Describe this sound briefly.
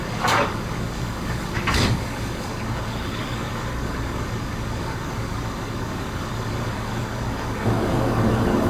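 Kitchen handling sounds.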